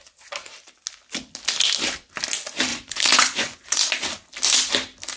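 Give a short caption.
Bead-studded crunchy slime being pressed, squeezed and stretched by hand, giving dense irregular crackling and crunching.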